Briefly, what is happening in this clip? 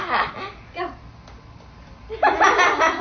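People laughing in two bursts.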